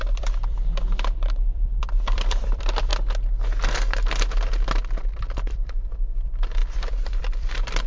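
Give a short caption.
Foil burger wrapper crinkling and rustling in repeated bursts as it is handled and unwrapped close to a lapel mic, over a steady low hum.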